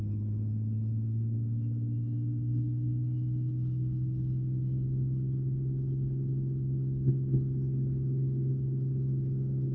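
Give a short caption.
Beechcraft F33A Bonanza's six-cylinder Continental IO-520 engine and propeller going to takeoff power for the takeoff roll, heard in the cockpit.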